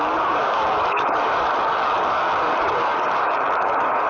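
Steady hiss of band noise from a shortwave radio receiver left on an open frequency with no station transmitting.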